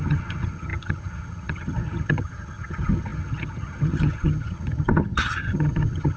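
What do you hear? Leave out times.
Wind buffeting the microphone of a camera on a sea kayak's bow deck, in irregular gusts, over choppy water lapping and splashing against the hull.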